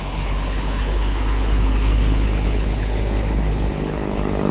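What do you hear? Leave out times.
Road traffic: a heavy motor vehicle's engine rumble grows louder and revs up as it passes. After a sudden cut, a pneumatic-tyred road roller's engine runs steadily close by on fresh asphalt.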